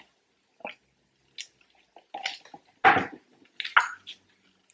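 A person eating: a sip through a straw from a paper cup, then chewing a burger, heard as a string of short separate mouth sounds with a louder one about three seconds in.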